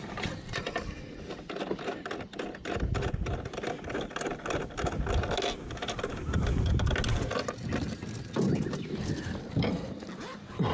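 Handling noises of a boat battery in a zippered soft case and its cable connectors inside an aluminium boat: scattered clicks, rustles and light knocks, with a sharper, louder knock near the end.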